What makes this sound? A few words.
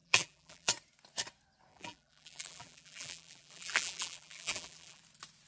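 tool strikes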